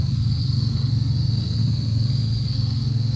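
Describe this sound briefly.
Crickets trilling steadily in one continuous high-pitched chorus over a steady low hum.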